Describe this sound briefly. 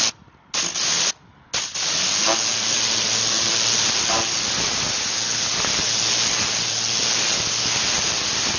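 Pressure washer jet spraying water onto metal facade cladding, rinsing off cleaning foam: a loud hiss that comes in three short bursts.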